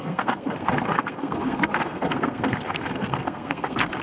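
Passenger train running at speed, heard from the coach's open doorway: a steady rush of wheels on the track and wind, with many irregular sharp clicks and clacks from the wheels and running gear.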